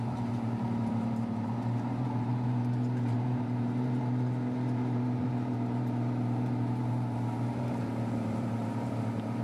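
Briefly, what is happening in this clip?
Diesel engine of a Komatsu D155W underwater bulldozer running steadily.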